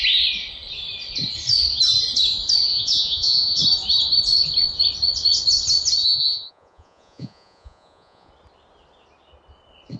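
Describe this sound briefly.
Dense, high bird-like chirping in long stretches that switch on and off abruptly.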